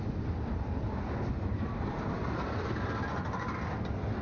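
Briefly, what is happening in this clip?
Loaded log cars of a long freight train rolling past at close range: a loud, steady rumble of steel wheels on rail, with scattered clacks from the wheels.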